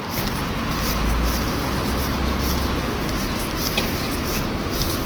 Soundscapes > Urban
car sound 5
Car, passing, studded, tires